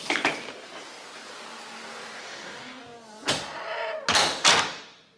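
A hard-shell suitcase knocking as it is handled, then a hotel room door creaking and swinging shut with two heavy thuds about four to four and a half seconds in.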